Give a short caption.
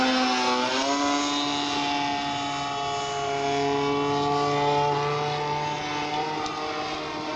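Radio-controlled aerobatic model airplane flying overhead.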